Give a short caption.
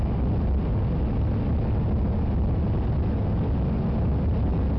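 Airliner jet engines at takeoff power, heard from inside the passenger cabin.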